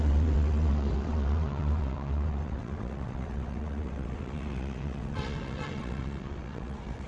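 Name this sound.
traffic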